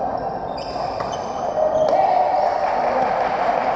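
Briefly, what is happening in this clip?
Sharp badminton racket strikes on the shuttlecock, heard as scattered single hits over continuous chatter from the crowd of spectators.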